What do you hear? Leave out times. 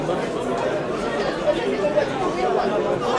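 Indistinct chatter of many voices from spectators around a football pitch, with no single voice standing out.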